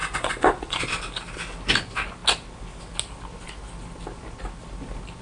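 A person eating close to the microphone: chewing with short, sharp clicks and crackles. The loudest come in the first three seconds, then they thin out.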